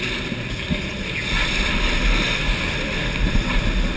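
Skis sliding over snow as a skier sets off down the slope: a steady hiss of the snow under the skis, with a low rumble that grows about one and a half seconds in.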